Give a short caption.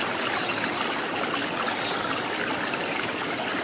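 Steady sound of running water, like a small trickling stream.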